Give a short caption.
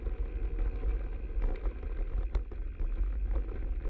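Mountain bike riding fast down a rough dirt trail: wind rumbling on the handlebar camera's microphone over tyre noise, with frequent small clicks and rattles from the bike over the bumps.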